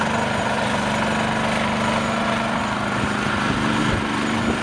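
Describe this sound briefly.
Small engine of a homemade swamp buggy running steadily as it drives through tall bog grass.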